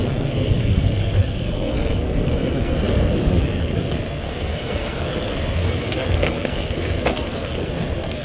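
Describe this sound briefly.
Downhill mountain bike descent heard from a helmet camera: wind buffeting the microphone over the tyres rolling and the bike rattling across a rocky dirt trail, with scattered clicks and knocks.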